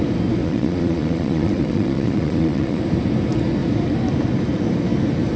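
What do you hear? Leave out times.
Steady cabin noise inside an Airbus A320-214 airliner: an even rumble of its CFM56 jet engines and the airflow, strongest in the low range and unchanging throughout.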